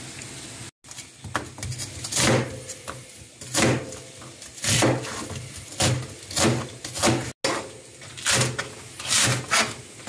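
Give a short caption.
Kitchen knife cutting green onions on a plastic cutting board.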